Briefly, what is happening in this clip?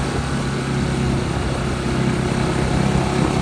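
Motorcycle engine running steadily while riding.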